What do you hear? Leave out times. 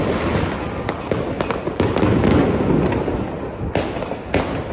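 Fireworks going off continuously in many places.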